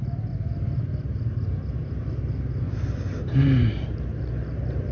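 Steady low rumble with faint, fast ticking for the first few seconds, and a man's short, breathy grunt about three and a half seconds in.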